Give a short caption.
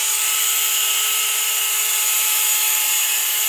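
Electric die grinder running with a rotary burr carving into wood: a steady high whine over a gritty grinding hiss.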